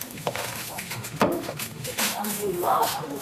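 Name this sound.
conversation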